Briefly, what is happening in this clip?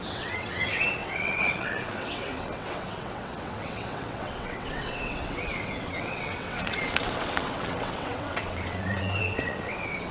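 Small birds chirping and singing in short phrases over steady outdoor background noise with a faint low hum.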